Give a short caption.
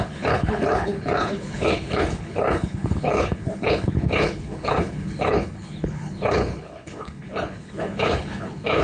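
A nursing sow and her newborn piglets grunting at the teats.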